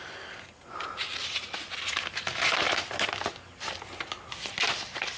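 Paper packaging and an instruction sheet rustling and crinkling as they are handled, with a few sharper crackles about two and a half and four and a half seconds in.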